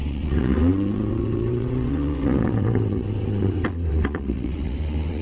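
Four-cylinder car engine accelerating hard, its pitch rising for about two seconds and then holding steady, with a few sharp clicks about four seconds in.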